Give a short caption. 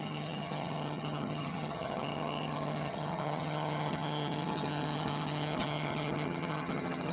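A motor vehicle's engine running steadily and slowly growing louder as it approaches.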